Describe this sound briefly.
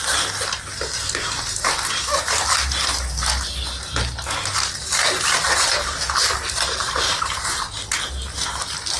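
Newborn pit bull puppies suckling at their mother's teats: an irregular patter of small wet smacking and clicking sounds.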